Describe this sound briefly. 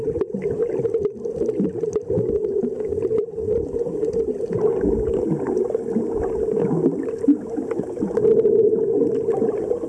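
Muffled underwater sound picked up by a submerged camera: a steady drone with moving water, rumble and occasional clicks.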